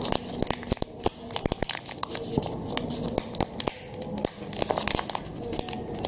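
Hands unwrapping a coiled USB charging cable, with irregular crinkling and many small clicks as the wrapping is pulled and the cable handled.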